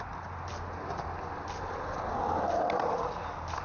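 Skateboard wheels rolling on concrete skatepark pavement, a steady rumble that grows louder and peaks in a sharp clack about three seconds in.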